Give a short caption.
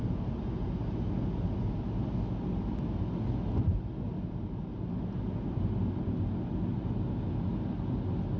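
Steady low rumble of a car's tyres and engine heard from inside the cabin while driving through a road tunnel.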